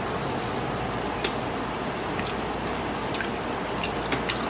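Close-up eating sounds of grilled chicken eaten by hand: a handful of short wet mouth clicks and smacks while chewing, scattered over faint steady room hiss.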